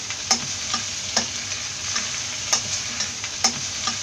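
Chopped onions and tomatoes sizzling in hot sunflower oil as they are sautéed, stirred with a wooden spatula that knocks against the pan about once or twice a second.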